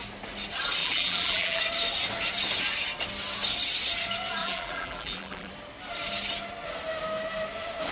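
Railcar brakes squealing and screeching as the train rolls: a loud, harsh screech from about half a second in until past the middle, then thinner steady whines with short sharp screeches near the end. The uploader puts the racket down to brakes that need lubricating.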